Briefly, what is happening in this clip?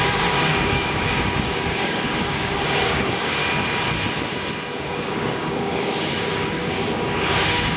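Self-propelled forage harvester running as it chops maize and blows it into a trailer, a steady high whine over the engine.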